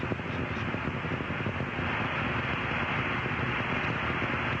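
Space Shuttle Columbia's rocket exhaust (two solid rocket boosters and three main engines) during ascent: a steady, dense rumble.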